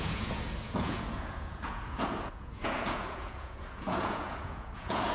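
Padel rally: the ball struck by solid paddle rackets and bouncing on the court, a sharp hit about once a second, each echoing briefly in the large hall.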